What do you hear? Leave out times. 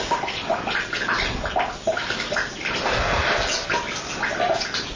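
Water trickling from a bathtub tap into the tub, a steady splashing with many small irregular spatters.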